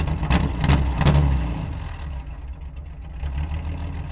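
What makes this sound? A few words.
truck engine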